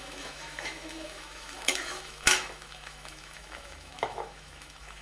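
Onions, green chillies and peas with ginger-garlic paste frying in hot oil in a kadhai, sizzling steadily while being stirred with a spoon. The spoon knocks against the pan a few times, loudest about two and a half seconds in.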